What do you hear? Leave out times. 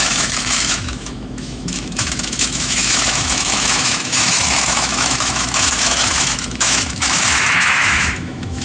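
Aluminium foil crinkling and crackling in irregular spells as hands fold and crimp it around halved bell peppers to wrap them.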